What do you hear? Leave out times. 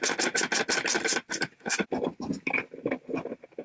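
Socket ratchet tightening a nut on a bolt through a wooden frame: a few metallic clinks as the chrome socket is fitted.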